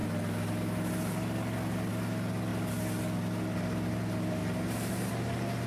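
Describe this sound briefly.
BRDM armoured scout car's engine running at a steady pitch as the vehicle drives over a grassy track, heard from on top of the hull.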